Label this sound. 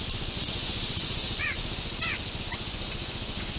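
bird calls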